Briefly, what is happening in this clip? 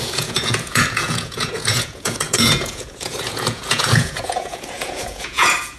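Titanium cook mugs and a small plastic fuel bottle being handled and packed on a table: rustling of a plastic bag and mesh pouch, with several sharp clinks and knocks of the metal cookware.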